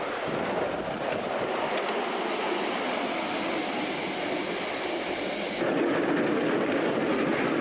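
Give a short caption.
Ride-on miniature railway train running along the track: a steady clatter and rumble of wheels on rail.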